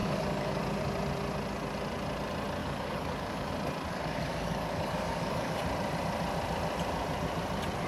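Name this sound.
tractor engine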